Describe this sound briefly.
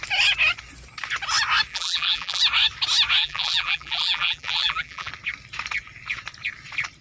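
Bush quail calling.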